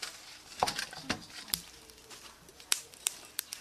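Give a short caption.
Hands working marinade into a whole raw chicken in a stainless steel bowl: irregular wet handling noises with scattered sharp knocks and clicks against the bowl.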